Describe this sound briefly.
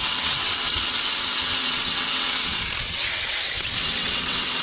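A handheld power tool running under load against the stones and mortar of an old house foundation. It runs in long stretches with a high whine, easing off briefly several times.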